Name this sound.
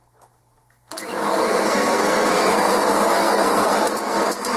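vacuum cleaner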